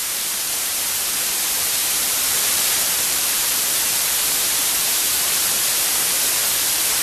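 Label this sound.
white noise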